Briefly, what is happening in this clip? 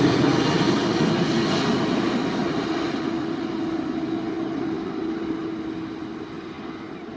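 Airbus A330-300 airliner on landing approach passing low overhead.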